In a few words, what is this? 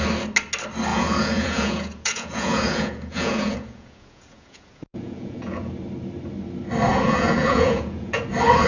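file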